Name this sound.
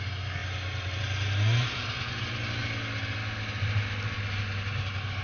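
snowmobile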